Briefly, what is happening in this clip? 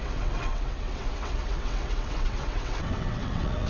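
Tractor engine running steadily, heard from inside the cab, with the dense rattling clatter of a tractor-mounted rotary hay tedder turning its tines.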